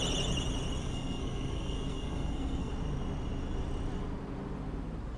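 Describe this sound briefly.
Car driving in city traffic: a low steady engine hum and road noise.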